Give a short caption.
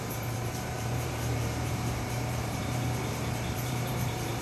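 R179 subway train standing at the platform with its doors open: a steady low hum from its running equipment and ventilation.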